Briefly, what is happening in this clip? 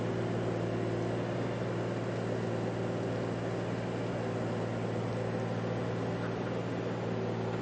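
Scrap shredder working on a car: a steady heavy engine drone under load, with a few sharp cracks of metal being torn.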